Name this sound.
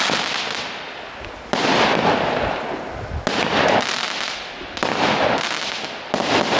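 fireworks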